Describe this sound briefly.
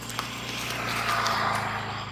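A vehicle passing.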